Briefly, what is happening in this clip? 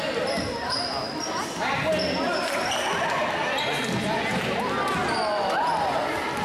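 Basketball game sound in a gym: a basketball dribbled on a hardwood floor and sneakers squeaking, under steady overlapping voices of players and spectators calling out, echoing in the large hall.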